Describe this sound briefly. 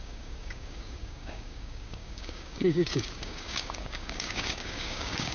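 Rustling and a few sharp crackles of dry grass and fallen leaves as a large pike flaps its tail on the ground while held against a measuring stick.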